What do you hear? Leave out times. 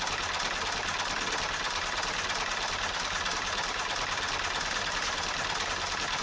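Massey Ferguson 135's three-cylinder Perkins diesel engine running steadily at idle, cold, on a near-freezing day with no manifold heater used.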